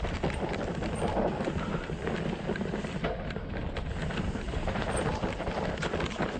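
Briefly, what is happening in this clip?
Mountain bike running fast down a dirt singletrack: knobby tyres rolling over dirt and roots, with the chain and frame rattling in quick clicks over the bumps, over a steady low rumble.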